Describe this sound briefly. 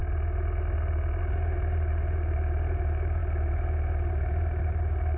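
Small single-cylinder four-stroke minibike engine running at a steady pitch.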